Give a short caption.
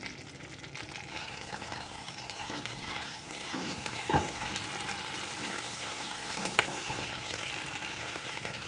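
Food frying and sizzling faintly in a pan on a gas stove, with a few sharp clicks and taps as corn tortillas are turned by hand on a comal and the pan is stirred with a spatula.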